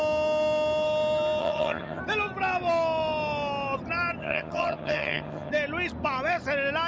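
TV football commentator's long drawn-out goal call, a single held shout that cuts off about one and a half seconds in. It is followed by a second long call falling in pitch, then rapid excited commentary.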